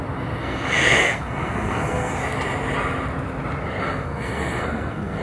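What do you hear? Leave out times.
Steady low background hiss.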